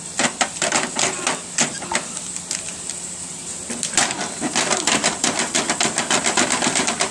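Plastic wrestling action figures clacking against each other and tapping on the toy ring's mat: scattered sharp clicks, then a fast run of about six clicks a second from about halfway through.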